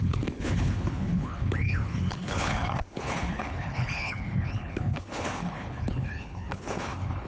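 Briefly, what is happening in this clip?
Aerial fireworks shells bursting: many sharp, irregular bangs and cracks, some close together, over a steady low rumble.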